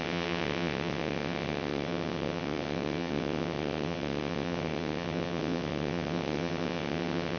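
Steady rumble of an electric train approaching in the distance along the rails.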